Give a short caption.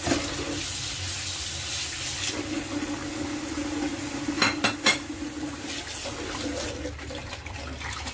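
Kitchen tap running into a plastic basin while raw pork and chicken pieces are rinsed and rubbed by hand.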